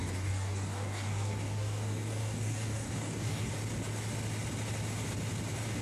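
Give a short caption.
A vehicle's engine drones steadily while driving, over a haze of road and wind noise.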